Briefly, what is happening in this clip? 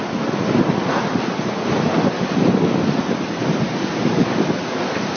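Typhoon-force wind and driving rain, a dense, steady rush that swells and eases in gusts, with wind buffeting the microphone.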